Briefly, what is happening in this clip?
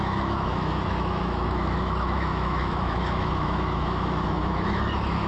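Indoor go-kart's engine, heard from on board, revving up and falling back over and over as the kart accelerates and brakes through the corners. Its tyres squeal briefly on the polished floor in several of the turns.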